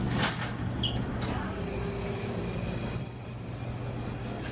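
Steady low hum of a busy market hall, with a few sharp knocks near the start and one short high beep about a second in.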